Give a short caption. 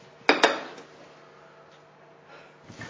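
Handling noise around a glass jar.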